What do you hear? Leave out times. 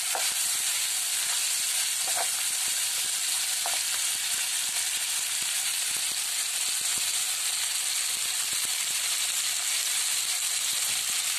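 Chicken pieces frying in hot oil in a nonstick pan: a steady sizzle.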